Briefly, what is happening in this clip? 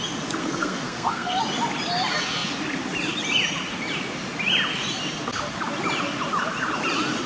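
Outdoor chorus of several birds chirping and trilling over a steady background hiss.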